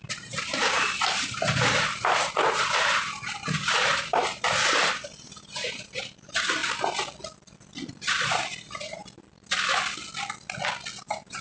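Hands crumbling clumps of roasted dirt, the dry dust pouring and pattering down onto a heap: a run of soft crumbling rustles that stop and start.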